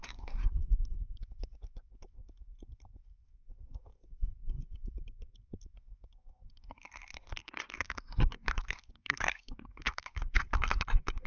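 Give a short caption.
Close, wet mouth sounds of 'ear eating' ASMR made right at a binaural microphone: dense tongue clicks, lip smacks and moist crackles.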